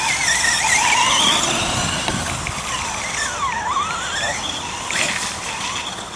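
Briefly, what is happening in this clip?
Radio-controlled monster trucks' electric motors whining, the pitch rising and falling as the drivers work the throttle.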